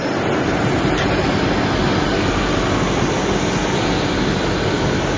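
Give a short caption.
Great Western Railway Class 800-series Intercity Express Train running into the platform, its rumble building as it draws level.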